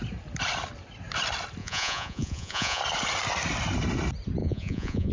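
Remote-control double-sided stunt car driving over dry leaves and dirt. Its tyres crunch the leaf litter in a few short bursts, then in a longer run about two and a half seconds in, with a faint motor whir.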